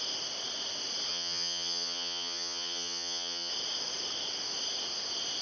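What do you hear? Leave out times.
Rainforest insect chorus: a steady, high shrill from several insects.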